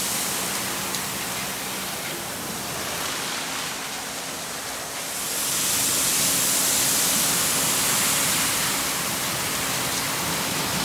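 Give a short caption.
Automatic car wash spray applicator hissing steadily as it sprays soapy water onto a passing car, with a steady low machine hum underneath.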